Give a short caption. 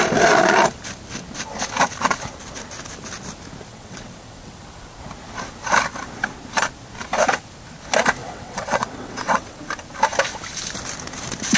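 Hand ice auger cutting through lake ice.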